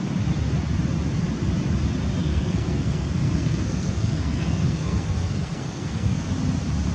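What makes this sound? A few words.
ambient noise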